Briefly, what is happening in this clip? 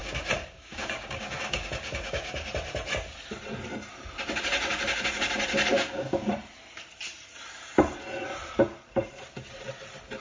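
Sandpaper rubbed by hand over a wooden table piece in back-and-forth strokes, broken by a few sharp knocks.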